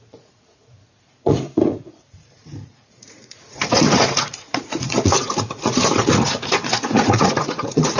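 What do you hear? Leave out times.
A 2-quart bottle of water and orange drink-mix powder being shaken hard to dissolve the powder, the liquid sloshing and splashing inside in rapid, dense strokes. There are two long bouts of shaking with a short pause between them.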